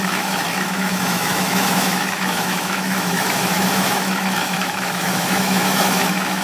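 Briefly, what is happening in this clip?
Small tilting-drum mortar mixer running.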